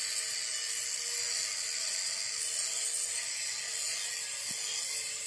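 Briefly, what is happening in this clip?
Continuous high-pitched hissing noise of metalworking on a steel tractor trolley, broken by brief pauses a few times.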